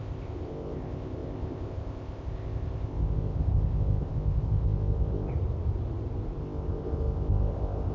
Kampenhout, Belgique - Un chemin campagnard aligné sur un aéroport
Balayée par le vent, la Schoonstraat (Kampenhout) s'accorde parfois sur le son d'un avion
Matériels utilisés : Zoom H6 + Micro Omni
Temps : Clair, ensoleillé
Kampenhout, Belgium, 29 September 2015